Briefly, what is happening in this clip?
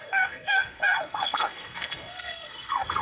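Chickens and turkeys calling in a poultry pen.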